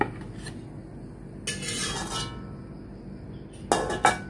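Metal spatula clinking and scraping against an empty hammered aluminium wok, with a metallic ring: two light clicks, a longer clattering scrape about two seconds in, then two sharp clinks near the end.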